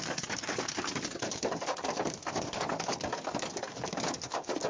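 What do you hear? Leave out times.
Heavy hail mixed with rain pelting a car and the ground, a dense, continuous rattle of countless impacts.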